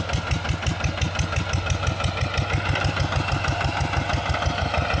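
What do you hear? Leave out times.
Kubota RT140 Plus single-cylinder diesel engine of a two-wheel hand tractor running steadily, each firing stroke heard as a rapid, even beat.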